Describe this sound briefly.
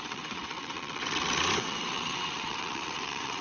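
Massey Ferguson 7250 DI tractor's three-cylinder diesel engine running under load as the tractor, bogged deep in mud, tries to pull itself out.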